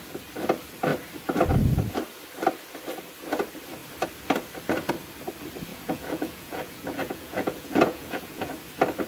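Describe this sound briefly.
Hand-tool work.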